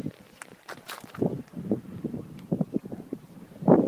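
Footsteps crunching over rocks and mussel shells, an uneven series of short steps with small sharp clicks among them.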